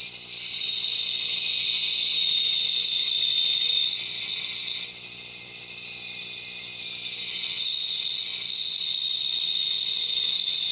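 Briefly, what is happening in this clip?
Bandsaw resawing a strip of 2x12 lumber into thin planking stock.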